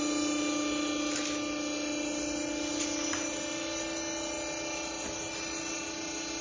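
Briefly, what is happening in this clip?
Hydraulic power unit of a vertical used-clothes baler running with a steady hum, easing slightly in level, as the press platen lifts and the strapped bale is released.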